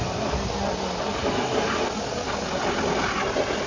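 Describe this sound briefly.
High-pressure water jet from a pressure-washer wand spraying into a car's engine bay: a steady hissing spray of water.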